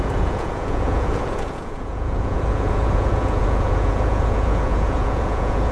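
Semi truck's diesel engine running with a steady low rumble, heard from inside the cab as the truck rolls slowly across the lot. The level dips briefly about one and a half seconds in.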